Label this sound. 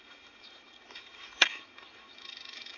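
birds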